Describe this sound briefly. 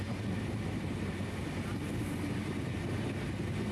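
Passenger train coach running at speed, heard from inside: a steady, deep noise of wheels on the rails and the coach body, with no let-up.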